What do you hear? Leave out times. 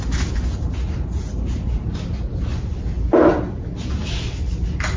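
Small clicks and rustles of a barber handling tools at the station.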